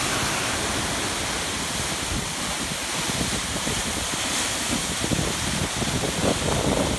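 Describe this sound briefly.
Ocean surf breaking and washing against a rocky shoreline, water streaming back off the rocks, with wind rumbling on the microphone.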